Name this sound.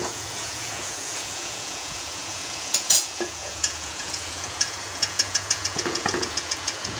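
frying food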